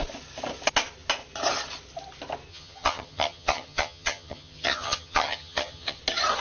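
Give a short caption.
Steel spoon stirring and scraping mashed potato fry around a metal kadai.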